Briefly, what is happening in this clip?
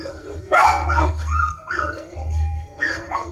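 Dogs giving a few short barks and yips.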